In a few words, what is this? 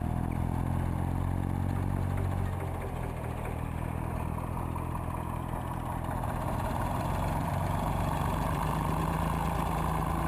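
tractor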